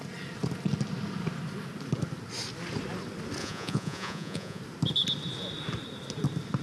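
Footballs being kicked and passed on a grass pitch: a string of sharp, dull thuds, the loudest right at the start, then about one every second or so. Near the end a thin, high, steady tone sounds for about two seconds.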